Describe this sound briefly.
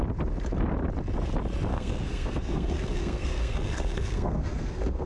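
Wind buffeting the microphone, a loud, steady low rumble.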